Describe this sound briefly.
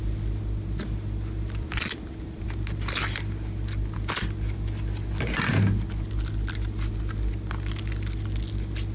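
Slime being peeled out of plastic moulds and dropped into a glass dish of slime.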